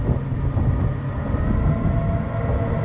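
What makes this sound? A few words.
outboard motor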